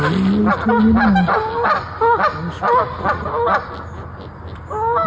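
A goose honking repeatedly, about two honks a second, fading out by about four seconds in, with one more honk near the end.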